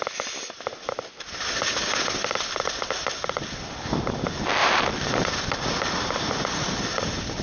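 Skis sliding and scraping over snow during a downhill run, picked up by the skier's action camera: a string of sharp clicks and crackles, with wind on the microphone rising from about one and a half seconds in. A louder scraping hiss swells about four and a half seconds in.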